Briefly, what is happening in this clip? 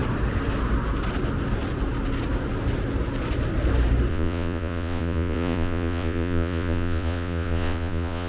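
City street traffic: cars driving past on the road alongside, a steady low rumble of engines and tyres.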